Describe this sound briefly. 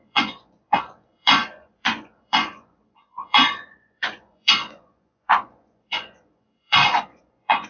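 Close-miked chewing of a mouthful of pineapple fried rice.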